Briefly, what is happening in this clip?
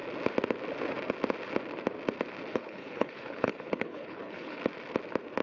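Fireworks display.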